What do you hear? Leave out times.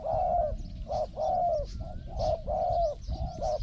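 A caged decoy spotted dove cooing in repeated phrases, calling to draw in wild doves. Small birds chirp faintly in the background over a steady low rumble.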